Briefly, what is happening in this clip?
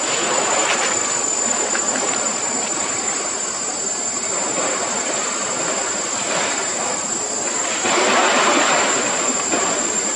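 Insects droning at one steady high pitch.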